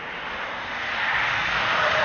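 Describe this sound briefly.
Cars driven hard on a wet race track.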